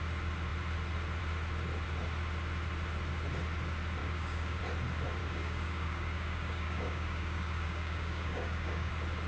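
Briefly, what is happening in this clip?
Interior running noise of an RA2 diesel railbus under way: a steady diesel drone mixed with wheel and rail noise.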